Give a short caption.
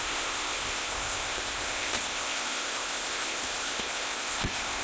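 Steady rushing of a river.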